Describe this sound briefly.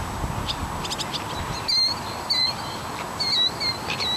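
Birds giving short, sharp, high calls over and over, dozens of them in quick series.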